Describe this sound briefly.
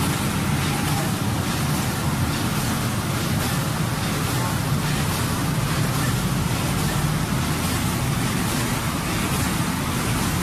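Automatic carton film window patching machine running at production speed: a steady, dense mechanical clatter with a fast regular beat as carton blanks are fed through.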